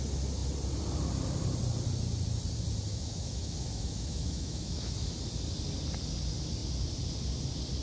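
Steady outdoor wind noise with low rumble on the microphone and a high hiss, with a couple of faint ticks about five and six seconds in.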